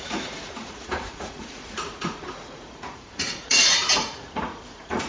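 Small clinks and scrapes of a fork and fingers on a dinner plate as a roast chicken is picked apart, with a louder burst of clatter about three and a half seconds in.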